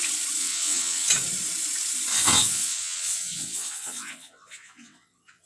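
Kitchen tap running into a stainless steel sink while food is rinsed in a plastic bowl under it, with two knocks about a second apart, the second the loudest. The water cuts off about four seconds in.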